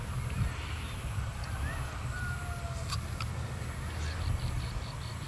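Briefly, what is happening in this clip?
Open-air field ambience: a steady low rumble.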